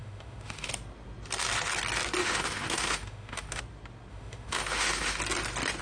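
Parchment baking paper crinkling and the crust of a freshly baked loaf crackling as the torn loaf is pulled apart and handled: two bursts of dense crackling, one about one and a half seconds in and one about five seconds in.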